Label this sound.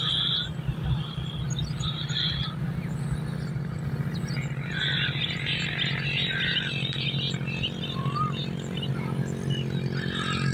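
bird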